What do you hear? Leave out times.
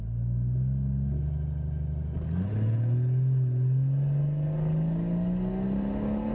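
1997 Jeep Cherokee's 4.0-litre inline-six with a straight-pipe exhaust, heard from inside the cab during a hard 0-60 run.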